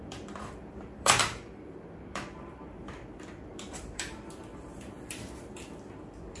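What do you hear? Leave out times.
Metal parts of a GHK AKMS gas-blowback airsoft rifle clicking and clacking as it is worked apart by hand.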